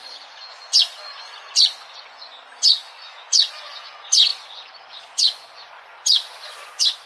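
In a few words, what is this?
sparrow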